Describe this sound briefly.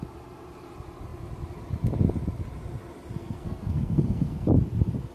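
Wind buffeting the microphone: low, rumbling gusts that swell in three surges.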